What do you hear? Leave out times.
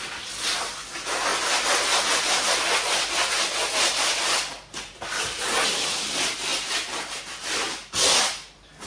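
Coarse 40-grit sandpaper rubbed by hand over the cured flocoat top coat of a pond wall in quick scratchy back-and-forth strokes, pausing briefly a few times. The scuffing keys the surface for a fresh coat.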